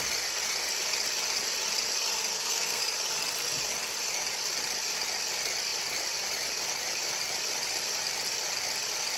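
Handheld electric stick blender with a whisk attachment running steadily, whipping fresh cream and sugar in a stainless steel saucepan; a constant, fairly high-pitched motor sound with no change in speed.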